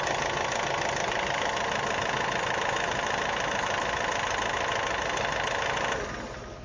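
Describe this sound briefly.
Isuzu diesel engine of a Clark S30D forklift running, heard close up over the open engine bay.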